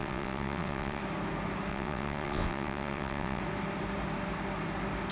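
Small electric desk fan running with a steady whir and hum, and two light clicks, one about halfway and one near the end.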